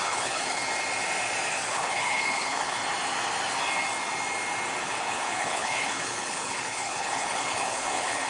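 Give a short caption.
Small handheld hair dryer with a narrow nozzle running steadily, blowing poured acrylic paint across a canvas in a Dutch pour. A rush of air with a steady high whine, swelling a little as it moves.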